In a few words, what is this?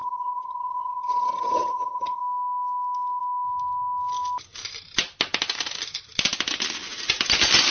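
parcel packaging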